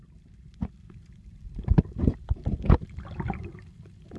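Muffled water sounds heard through a submerged phone microphone: splashing and bubbling, with sharp knocks of water against the phone, most of them about two to three seconds in, over a low rumble.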